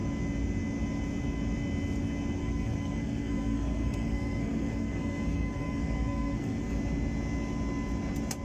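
Steady jet engine and airflow noise inside an airliner cabin during the climb after takeoff: an even low rumble with a steady hum through it. A short click sounds near the end.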